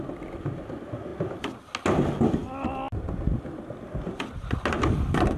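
Footsteps and knocks on the metal roof of a train car: scattered sharp knocks over a steady low rumble, the loudest about two seconds in.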